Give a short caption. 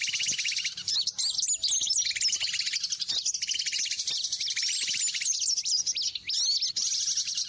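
Bird-lure recording of many small songbirds calling at once: dense, high-pitched chirping and twittering that runs on without a break, with a lower repeated call coming in and out in runs.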